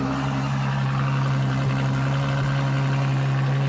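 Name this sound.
car engine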